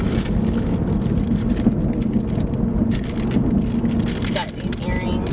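Steady road noise inside a moving car's cabin, with crinkly rustling as a plastic bag is handled.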